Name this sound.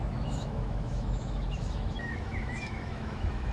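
sparrow chicks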